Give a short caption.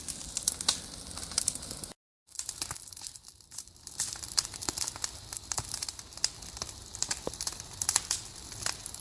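Wooden pallets and pine brush burning in an open fire, crackling with many sharp pops.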